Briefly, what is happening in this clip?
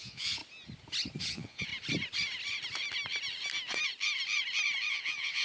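A flock of birds calling.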